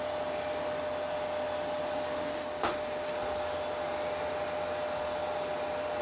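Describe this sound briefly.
Small oxygen-propane torch flame hissing steadily while it heats steel tool shanks to silver-soldering temperature.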